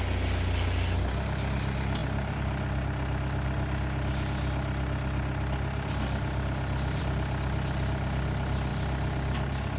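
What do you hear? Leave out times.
Skid steer engine running steadily under a thin, steady whine, its note shifting a few times as the load changes.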